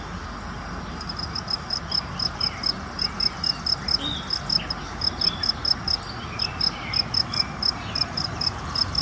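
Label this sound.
insect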